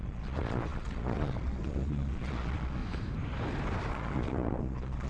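Heavy wind rumble on the microphone and tyre noise from a mountain bike descending a dirt trail, with scattered small clicks and rattles.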